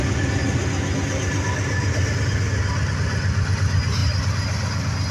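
Norfolk Southern diesel locomotives passing close by, their engines making a steady low drone that eases slightly as they move on.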